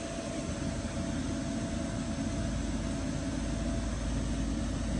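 Steady road and engine noise heard inside the cabin of a moving vehicle, its tyres running on a snow-covered highway, with a faint steady hum that fades out about three seconds in.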